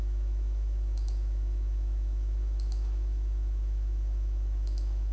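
Computer mouse button clicks, four short double clicks (press and release) spread a second or two apart, as hole points are placed. A steady low hum underlies them throughout.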